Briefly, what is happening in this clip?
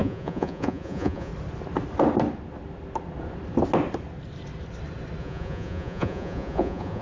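Plastic underbody panel of a 2021 Hyundai Palisade being pushed back into place by hand: irregular plastic clicks and knocks as it is fitted against the body, over a low steady background hum.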